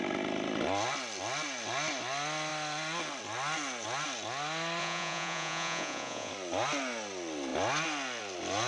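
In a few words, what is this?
chainsaw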